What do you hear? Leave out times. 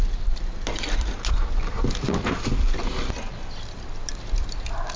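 Wood and charcoal fire in a barbecue grill crackling.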